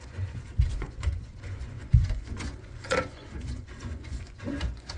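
Irregular clunks, low thumps and sharp clicks of hands working the water supply line connection beneath a toilet tank, with two louder knocks around the middle.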